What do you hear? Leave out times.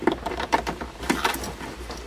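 Scattered clicks and rustles of hands working a plastic wiring-harness connector and its wires.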